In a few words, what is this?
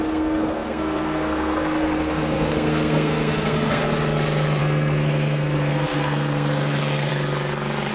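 helicopter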